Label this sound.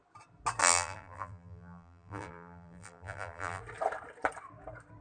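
spatula and pan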